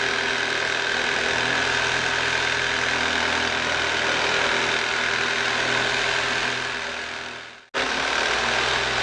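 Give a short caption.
Power saw mounted under a wooden table running with a steady whine as a wooden board is cut on its blade. The motor stops and restarts several times.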